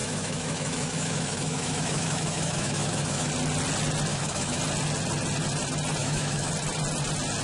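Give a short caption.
Supercharged V8 inboard speedboat engine with a roots-type blower, starting up and catching.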